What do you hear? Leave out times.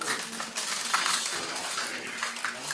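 Low background chatter of several students talking among themselves in a classroom, with a few light clicks and taps scattered through it.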